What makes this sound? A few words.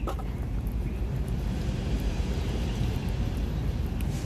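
cat eating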